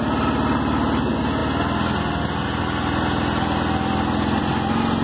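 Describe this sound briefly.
ATV engine running while riding.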